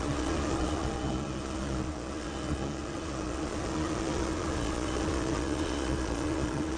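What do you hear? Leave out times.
Bobcat 963 skid steer's Perkins four-cylinder diesel running steadily under load as the machine drives and works its loader.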